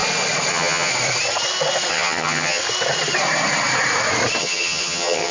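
Cordless drill spinning an ice auger through river ice, boring a fishing hole. The motor whine dips and rises in pitch as the load changes, and stops about five seconds in.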